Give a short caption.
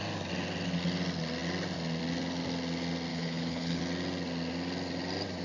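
Kubota DC105X combine harvester's diesel engine running steadily through its modified exhaust, its pitch wavering slightly.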